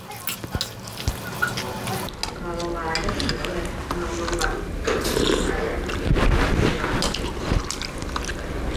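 Metal fork and spoon scraping and clinking against a wok while instant noodles in broth are stirred, then noodles slurped from the spoon and chewed.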